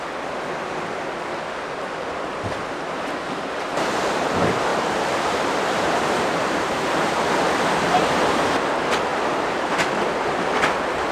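Sea waves washing over a rocky shore: a steady surf noise that grows louder about three and a half seconds in.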